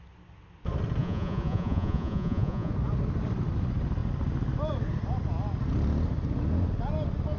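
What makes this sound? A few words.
motorcycle engine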